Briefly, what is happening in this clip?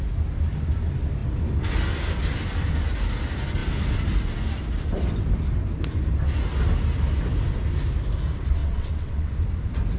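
Freight train rolling on the rails: a steady heavy rumble of wagon wheels and couplings.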